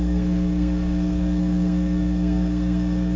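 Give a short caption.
Steady electrical mains hum with a faint hiss and a few faint scattered clicks: the noise floor of a silent archival film transfer, with no original sound.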